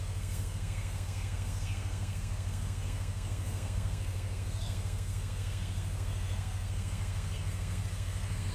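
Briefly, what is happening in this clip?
A steady low hum runs unchanged throughout.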